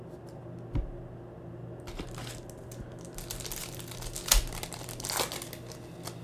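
Foil wrapper of a 2019-20 Panini Prizm basketball retail pack crinkling and tearing as it is handled and ripped open, sharpest in the middle. A single dull thump comes about half a second in.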